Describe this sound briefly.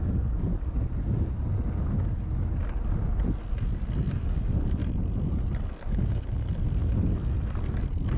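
Wind buffeting the camera microphone while a mountain bike rolls along the trail, with tyre noise and scattered sharp clicks and rattles from the bike.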